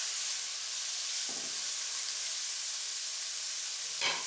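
Julienned cabbage, carrot and bell pepper sizzling steadily in hot oil in a wok, with soy sauce and vinegar just added. Two brief knocks break in, a faint one about one and a half seconds in and a louder one near the end.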